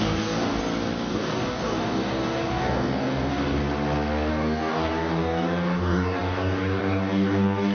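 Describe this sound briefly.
DHC-6 Twin Otter's twin PT6A turboprop engines and propellers running, heard from inside the aircraft, their pitch rising slowly and steadily as the power comes up.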